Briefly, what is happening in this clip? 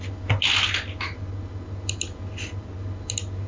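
Scattered, irregular clicks and taps of a computer keyboard and mouse over a low steady hum.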